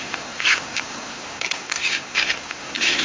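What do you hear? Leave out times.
Small clicks, ticks and scrapes of a hard plastic Magpul AFG-1 foregrip and its small parts being handled and screwed back together with a small hex key.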